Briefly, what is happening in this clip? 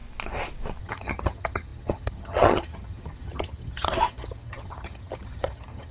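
A person chewing and biting crunchy food close to the microphone, with irregular crunches and a few sharper, louder bites.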